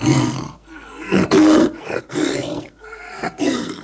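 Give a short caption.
Tiger snarling and roaring in a rapid, continuous series of growls.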